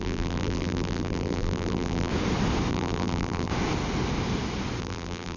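Shore-break surf: a wave breaks and its whitewater rushes up the sand, a loud, steady wash that swells at the start and eases off near the end, with wind on the microphone.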